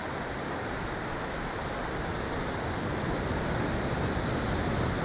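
Ocean surf breaking and washing up a sandy beach: a steady, even rushing noise.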